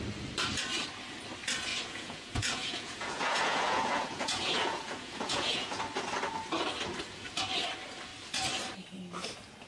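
Metal trays and dishes clinking and scraping, with hot oil sizzling as dough balls fry in a wok, and a louder rush of noise about three and a half seconds in.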